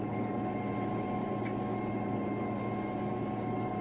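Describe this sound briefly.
International 3588 2+2 tractor's diesel engine running steadily under load as it pulls a 25-foot disc through corn stubble.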